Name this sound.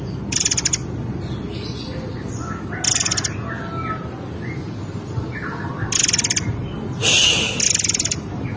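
songbird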